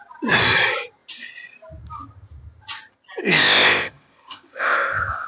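A man's loud, strained exhalations as he presses through reps on a seated shoulder press machine, three hard blows of breath falling in pitch, at about a half, three and a half and four and a half seconds in.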